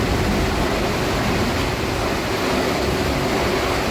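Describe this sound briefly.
Steady rushing background noise with a faint low hum underneath; no distinct events.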